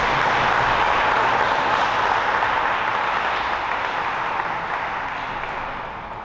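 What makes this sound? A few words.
applause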